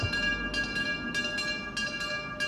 Churches in Burgos, Spain, had decided to ring their bells every day at noon in support of health workers. I decided to try and record the bell of the Poor Clares Convent - a convent where life has proceeded under confinement for centuries.